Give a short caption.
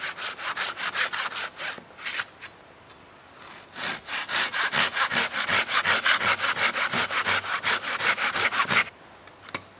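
Hand saw cutting into the trunk of a standing tree: rapid back-and-forth rasping strokes through the wood.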